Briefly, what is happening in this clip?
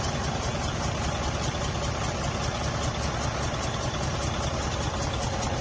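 Diesel engine idling with a fast, steady, rhythmic ticking clatter from the valvetrain: the sound of valve lash that has not been adjusted properly.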